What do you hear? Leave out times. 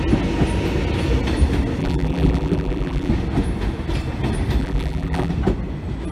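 Electric suburban train pulling away, its traction motors whining in several tones that rise in pitch as it gathers speed, over a steady rumble of wheels on rail. There is some clicking of wheels over the points.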